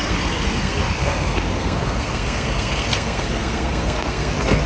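City street traffic: a steady low rumble of passing cars, with a few faint clicks over it.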